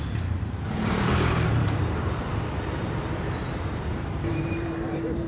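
Busy street traffic with a bus passing close by: engine rumble and a louder rush of noise about half a second in. A steady held tone comes in near the end.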